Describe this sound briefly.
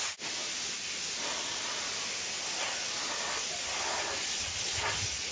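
Compressed-air paint spray gun spraying paint.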